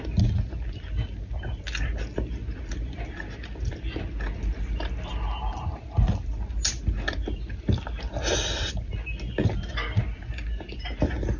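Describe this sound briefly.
Close-up chewing and mouth sounds of a person eating camel-meat biryani by hand, with scattered short clicks and wet smacks.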